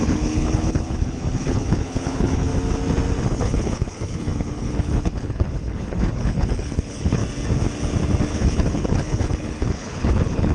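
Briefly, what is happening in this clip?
MZ ES 125 single-cylinder two-stroke engine running under way, its pitch shifting up and down as the bike speeds up and eases off. Heavy wind rumble on the microphone underlies it.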